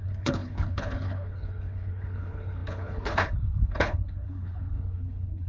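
Ceramic plates and cups clinking and knocking against each other as dishes are washed and stacked by hand, with several sharp clinks, the loudest about three seconds in, over a steady low rumble.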